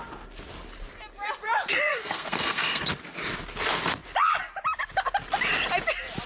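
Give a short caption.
Red plastic snow sled sliding downhill over snow, a rough scraping noise, with short voiced exclamations from the rider and others over it.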